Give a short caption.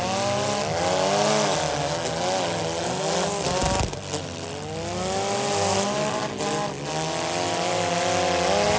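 Several economy compact demolition derby cars revving their engines up and down over and over as they push against each other, with a few sharp bangs of impacts along the way.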